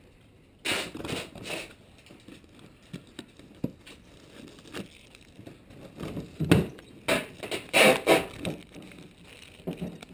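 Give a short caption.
Thin plastic bag crinkling and rustling in irregular bursts as it is handled.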